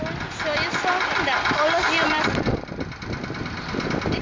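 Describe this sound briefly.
A woman's voice speaking over steady outdoor background noise.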